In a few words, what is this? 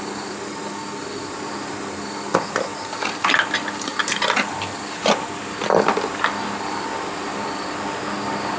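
pipe fittings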